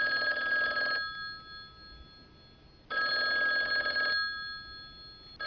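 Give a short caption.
Telephone ringing and still unanswered.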